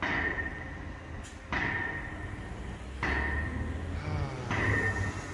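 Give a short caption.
Pile driver hammering steel piles.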